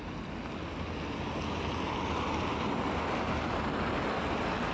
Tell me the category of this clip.
Soundscapes > Urban